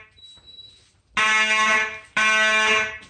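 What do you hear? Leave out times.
Electromechanical fire alarm horns sounding the code-3 temporal evacuation pattern.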